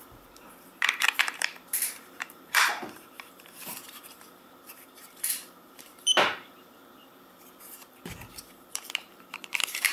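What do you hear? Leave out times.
AA batteries being pushed into the plastic battery compartment of an Efergy Elite wireless display against its spring contacts, with scattered clicks and plastic rattles in short bursts.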